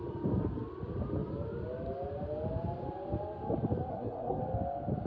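Outdoor tornado warning sirens wailing, sounded as a real alert for a severe thunderstorm warning with 80 mph winds. Several sirens at different distances overlap, their pitches rising and falling out of step with one another. Gusty wind buffets the microphone underneath.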